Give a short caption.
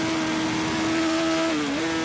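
Suzuki GSX-R1000 K5 superbike's inline-four engine heard from on board at racing speed, holding a high-revving note whose pitch swells and sags as the throttle is worked, with a few brief dips. Wind rushing past the bike runs under the engine.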